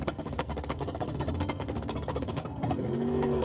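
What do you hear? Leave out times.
Drag-racing engines at high revs, heard in a string of short clips joined by abrupt cuts. Loud steady engine running alternates with revs that climb in pitch as the vehicles accelerate.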